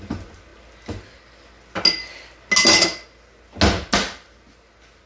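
Pots, pans and utensils being handled on a kitchen stovetop: a run of separate knocks and clinks, two of them ringing like metal, then two heavy thuds, the loudest sounds, about four seconds in.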